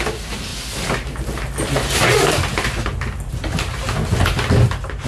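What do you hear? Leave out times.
Hard-shell suitcase being handled and opened.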